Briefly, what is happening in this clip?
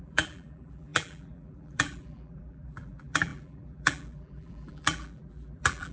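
Kitchen knife blade striking a speckled enamelware plate while chopping hard-boiled eggs.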